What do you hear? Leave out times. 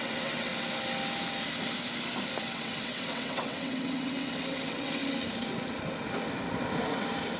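Volvo 210 hydraulic excavator's diesel engine running and working.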